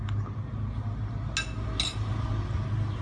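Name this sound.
spoon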